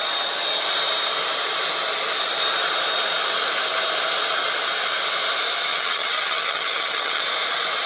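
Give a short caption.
Handheld hair dryer running steadily: a rush of blown air with a thin, steady high whine from its fan motor.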